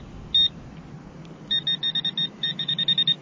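Handheld metal-detecting pinpointer beeping in the dirt of a freshly dug hole. It gives two separate beeps, then a rapid run of about a dozen beeps at the same pitch as it closes on the target, a small piece of melted lead.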